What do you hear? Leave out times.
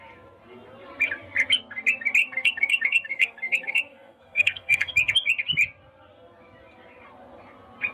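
Yellow-vented bulbul (trucukan) calling in bursts of rapid chattering notes.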